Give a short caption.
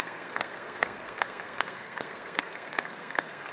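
Audience applauding steadily, with many individual sharp claps standing out from the general clapping.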